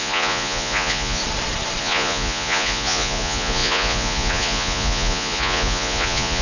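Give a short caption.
Ultrasonic nonwoven face-mask body making machine running.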